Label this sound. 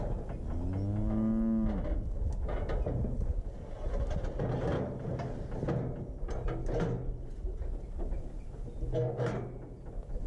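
cattle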